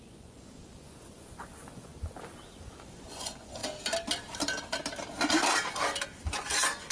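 Stainless steel camp cook pot and its lid clinking and clanking as the lid is handled and lifted off, a run of metallic clinks starting about three seconds in, with the loudest clanks near the end.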